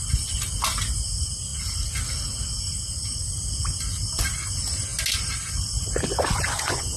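Insects calling steadily, with a few sharp knocks and rattles as a bamboo shrimp trap is shaken out over a pot, the loudest knock about four and a half seconds in.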